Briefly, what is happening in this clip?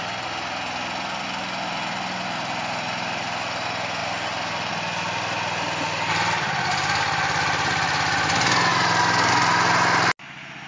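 Engine of a walk-behind mini power tiller running steadily under load as its rotavator blades churn soil.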